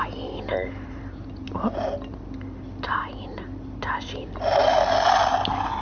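A woman whispering in short phrases with pauses between them, with a longer whispered phrase near the end.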